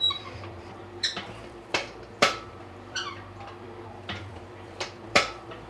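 Metal gym equipment clinking and knocking: weight plates and the hamstring curl machine's metal parts knocking together as it is worked. About eight sharp clinks come at uneven intervals, some with a brief ring.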